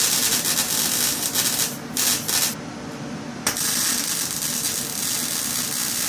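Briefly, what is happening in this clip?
Electric welder arc crackling and hissing as a sheet-metal shifter-mount bracket is tack- and stitch-welded to a car's floor tunnel: several runs of welding.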